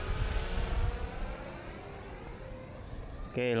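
Visuo Zen Mini GPS drone's propellers whining as it flies fast at its speed-2 setting into the wind, several high tones bending in pitch and fading as it moves away. Wind rumbles on the microphone underneath.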